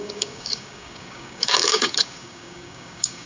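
Small metallic clicks and light rattles from the hand crank of a Bolex cine camera as it is unscrewed and lifted off the camera body, with a quick cluster of clicks about halfway through.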